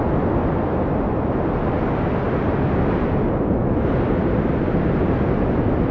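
Steady wind noise rushing and buffeting on the microphone.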